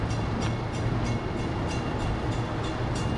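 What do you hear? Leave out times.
Double-stack intermodal freight train rolling past: a steady rumble of wheels on rail.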